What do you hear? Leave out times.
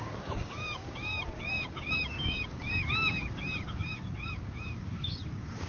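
Gulls calling over the steady rush of breaking surf.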